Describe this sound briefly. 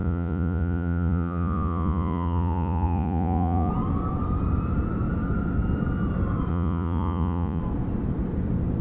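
Emergency-vehicle siren wailing.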